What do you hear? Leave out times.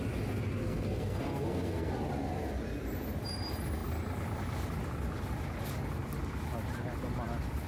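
Road traffic going by: a steady rumble of cars on the avenue.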